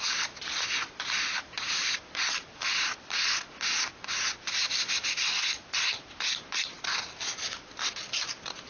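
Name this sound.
sandpaper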